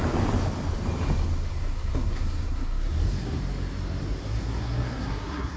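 A car passing on the street, a low engine rumble that slowly fades toward the end.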